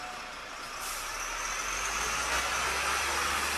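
A heavy road vehicle running: a low rumble with road noise that comes in about half a second in and grows slowly louder.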